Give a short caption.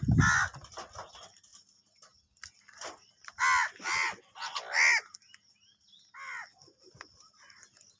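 A flock of house crows cawing: bouts of rapid, harsh caws from several birds calling over one another, broken by short pauses, as they crowd around food.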